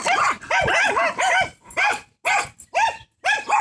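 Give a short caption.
A dog barking over and over in quick, high-pitched yaps.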